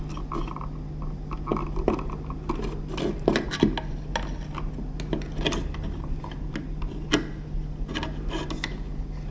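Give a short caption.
Irregular small clicks, taps and rustles of hands handling plastic wire nuts, stiff insulated wires and wall switches, over a steady low hum.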